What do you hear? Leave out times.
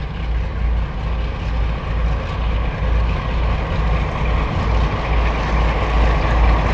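Class 52 Western diesel-hydraulic locomotive hauling a train approaches and passes.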